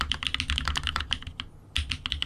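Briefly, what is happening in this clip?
Typing on a BEAR 65 ergo mechanical keyboard fitted with lubed Holy Panda tactile switches and DSA Vilebloom keycaps.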